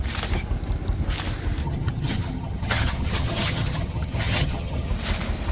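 Tractor engine running steadily at a low rumble, with wind gusting on the microphone.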